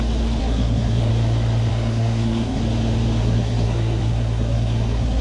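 Steady cabin drone of a Beechcraft Baron B55's twin piston engines and propellers in cruise. In the first moment the last of a repeating falling swept tone breaks off: an emergency locator transmitter's distress signal picked up on the guard frequency.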